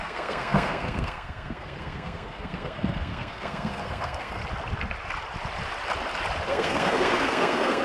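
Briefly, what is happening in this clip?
Rushing water of a river rapid around a canoe, with the splash of paddle strokes.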